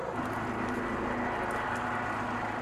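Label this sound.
vehicle engine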